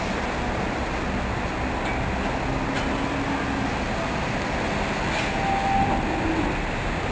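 A small wooden passenger coach of the Botchan train rolling slowly on tram rails as it is pushed by hand, its steel wheels rumbling, over a steady wash of rain and street noise.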